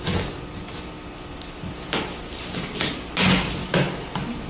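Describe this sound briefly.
Scissors cutting and prying at packing tape on a cardboard box, with sharp clicks and knocks against the cardboard.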